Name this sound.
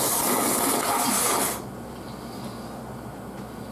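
noodle slurping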